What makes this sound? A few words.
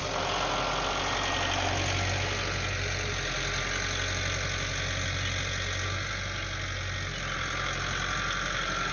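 tractor engine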